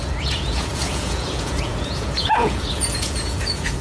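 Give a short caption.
Small birds chirping in short, high, falling notes over a faint low background hum.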